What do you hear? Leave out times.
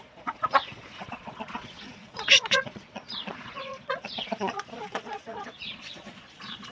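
Domestic chickens clucking, many short separate calls from a mixed flock of hens and roosters.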